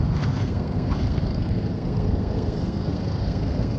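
Wind buffeting the microphone as a steady low rumble, with faint sloshing of water around a person's legs as they wade into a river.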